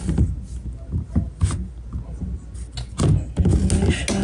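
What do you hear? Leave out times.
Sublimation paper and a dry erase board being handled and lined up by hand: irregular taps and clicks with short bursts of paper rubbing and sliding.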